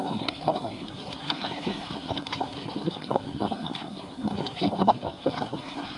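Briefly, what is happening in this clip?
Wind buffeting an outdoor camera microphone, with scattered small clicks and knocks over it.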